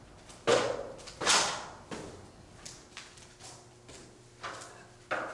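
Handling noise from drywall work: about eight short, irregularly spaced scrapes and knocks of a steel taping knife, mud pan and stepladder.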